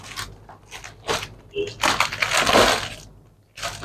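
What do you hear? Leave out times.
Folded tops and their plastic wrapping rustling and crinkling as they are handled and pulled from a stack.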